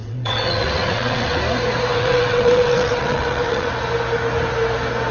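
Convection oven fan running with the oven door open: a steady rushing noise with a faint whine, which starts and stops abruptly.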